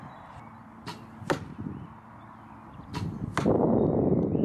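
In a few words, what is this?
arrow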